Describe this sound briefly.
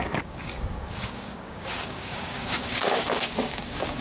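A few light knocks.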